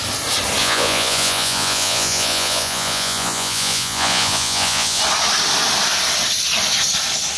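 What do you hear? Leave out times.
High-pressure washer jet spraying onto a car's body panels and wheel.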